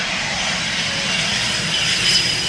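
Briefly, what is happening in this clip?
Cessna Citation S/II business jet landing, its twin Pratt & Whitney JT15D turbofans whining on approach, with high tones falling in pitch as it passes.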